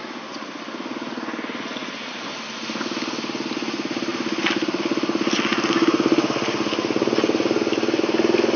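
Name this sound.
motor vehicle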